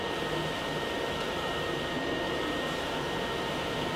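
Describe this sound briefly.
Robotic flatbed cutting table running, a steady whirring hiss with a thin high tone as its tool head works over a sheet of carton stock.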